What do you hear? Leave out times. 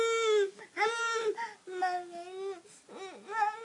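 A baby's high-pitched vocalizing: a string of about five drawn-out calls.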